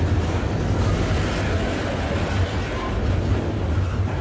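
Loaded Norfolk Southern coal train's steel hopper cars rolling past at close range: a loud, steady rumble of wheels on the rails.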